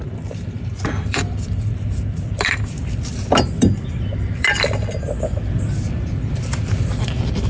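About five separate sharp metal clinks and knocks over a few seconds, the loudest near three seconds in. These are tools, bolts and a removed motor mount being handled during a mount replacement.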